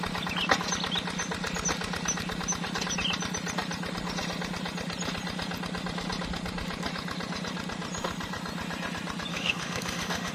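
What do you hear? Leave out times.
Tractor engine running steadily at an even speed and growing slowly fainter, with a few faint, short high chirps above it.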